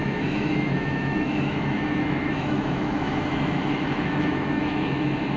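Steady drone of a ship's engines and machinery: an even, unbroken hum with a constant low pitch.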